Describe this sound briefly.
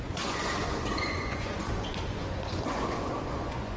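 Badminton rally.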